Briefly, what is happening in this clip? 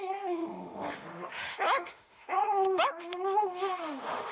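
Small dog 'talking': long, wavering whine-howls that rise and fall in pitch.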